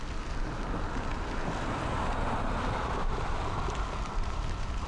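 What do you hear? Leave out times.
Wind buffeting the microphone during a bike ride: a steady low rumble and rush.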